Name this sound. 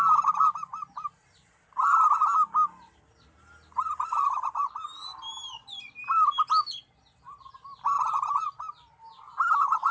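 zebra dove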